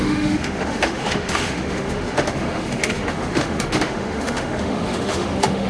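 Cabin noise of a Boeing 767-300ER taxiing after landing: a steady rumble of engines and rolling gear. Irregular clicks and knocks sound through it, and a steady hum drops away about half a second in and comes back in the second half.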